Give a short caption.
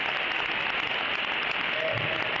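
Large concert crowd applauding and cheering in a dense, even wash of clapping, heard loud through a small camera's microphone.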